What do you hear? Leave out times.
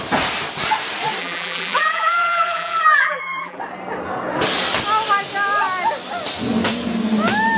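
Earthquake-simulator ride running in the dark: a loud, constant hiss and rush from the ride's effects.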